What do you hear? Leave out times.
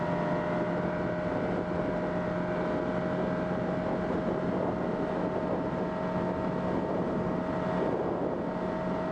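Sport motorcycle engine heard from the rider's seat, pulling hard as the bike accelerates.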